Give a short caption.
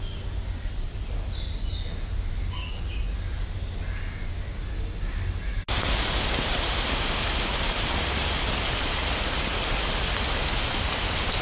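Steady heavy monsoon rain falling on wet pavement and foliage, an even hiss.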